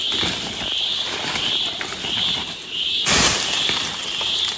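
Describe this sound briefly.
A steady, high insect chorus runs throughout, with scattered sharp knocks, snaps and rustles as someone walks through dry leaves and brush and handles a tool and a rock.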